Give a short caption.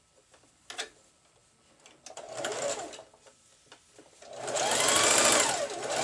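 Electric sewing machine stitching a folded hem in light fabric: a short run.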